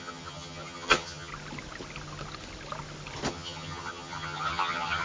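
Two sharp clicks in a quiet studio, about half a second in and midway, then water beginning to run and splash into a sink, growing louder toward the end.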